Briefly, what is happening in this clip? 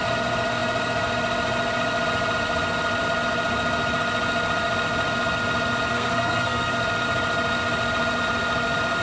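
LG V194H DVD/VCR combo's tape transport fast-winding a T-120 VHS cassette from reel to reel. It makes a steady mechanical whine of several tones over a whirring hiss.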